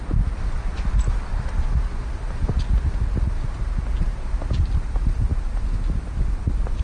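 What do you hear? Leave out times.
Wind buffeting the camera microphone in irregular low rumbles over a steady hiss, with a few faint knocks.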